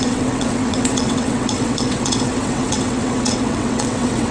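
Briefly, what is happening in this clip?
Light, scattered clicks and clinks of a kitten at its small food dish, over a steady low hum.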